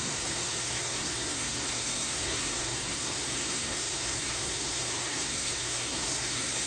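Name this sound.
spray gun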